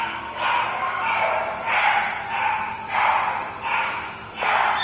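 Dogs barking repeatedly, about one bark every half second to a second.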